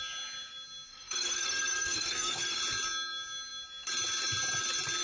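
Mobile phone ringing in repeated rings, each nearly three seconds long. After the first ring fades there is a pause of about a second, then a full ring comes, and another begins about four seconds in.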